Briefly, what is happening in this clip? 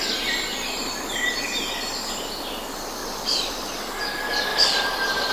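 Woodland birdsong: several birds singing and calling at once, many overlapping chirps and trills, over a steady outdoor background hiss.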